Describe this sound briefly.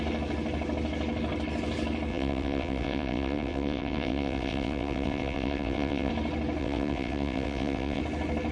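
Fishing boat's engine running steadily, a constant drone with no change in pitch or loudness.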